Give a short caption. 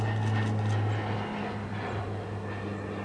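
Airbus A310-308 jet airliner's engines running during pushback.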